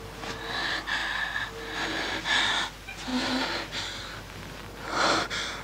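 A man and a woman kissing, with a run of quick, heavy breaths and gasps through mouth and nose, about eight in all, ending in a short moan that rises in pitch.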